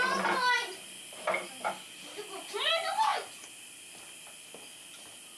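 Indistinct voices talking, with a few light knocks about one and a half seconds in.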